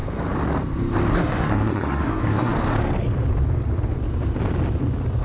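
Honda TMX 155 motorcycle's single-cylinder engine running at riding speed, with wind noise over the microphone that is heavier for the first few seconds.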